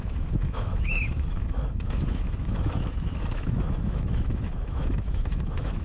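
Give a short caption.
Downhill mountain bike ridden fast over a rough dirt forest trail: a constant rumble of wind on the microphone and tyres on dirt, with frequent rattling knocks from the bike over bumps and roots and a few brief high squeaks.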